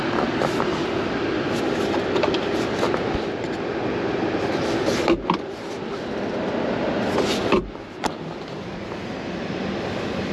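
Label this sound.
console lid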